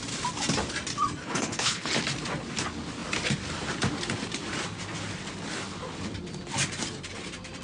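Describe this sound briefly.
Rustling and crinkling of a used dog pee pad being picked up and handled, with many sharp clicks and taps.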